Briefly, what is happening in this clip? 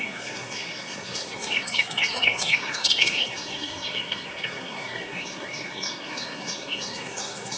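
Several songbirds singing at once: overlapping songs with trills and fast runs of repeated high notes, a few phrases standing out louder than the rest.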